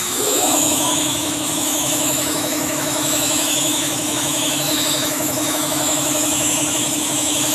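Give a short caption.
Gravity-feed spray gun hissing steadily as clear coat is sprayed onto a car body.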